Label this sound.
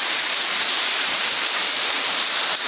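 rain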